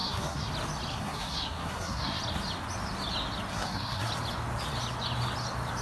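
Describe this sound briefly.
A flock of small birds chirping steadily, with many short, quick chirps overlapping.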